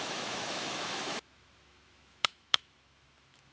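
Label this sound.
creek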